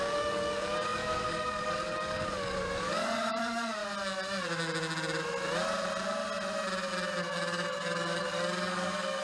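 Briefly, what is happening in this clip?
Eachine Wizard X220 racing quadcopter's four brushless motors and propellers whining in flight on a 4S battery, heard from a camera on board.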